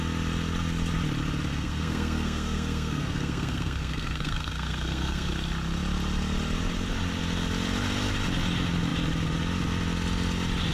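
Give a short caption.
Trail motorcycle engine running as it is ridden, its pitch rising and falling again and again with the throttle, with a few sharp knocks.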